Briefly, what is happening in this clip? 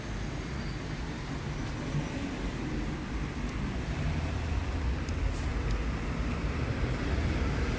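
City street traffic on wet roads: a steady rumble of cars and buses.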